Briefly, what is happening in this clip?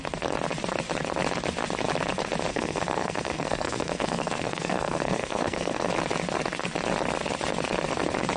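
Rain falling on forest foliage and grass. It starts as a light patter of scattered drops.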